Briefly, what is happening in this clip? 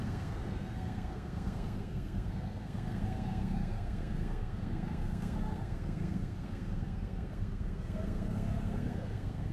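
Street traffic ambience.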